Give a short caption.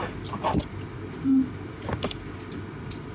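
A handful of short clicks and knocks from handling at a desk with a laptop, over a steady low hum of room noise.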